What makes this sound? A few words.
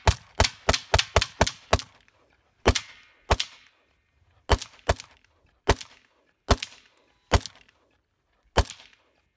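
rifle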